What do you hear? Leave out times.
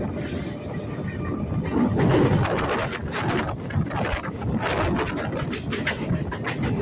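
Passenger train running at speed, heard from an open coach door: steady wheel-on-rail rumble with rushing air.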